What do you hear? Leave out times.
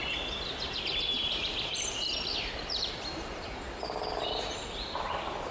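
Several songbirds singing over one another in a continuous forest chorus of high chirps and trills.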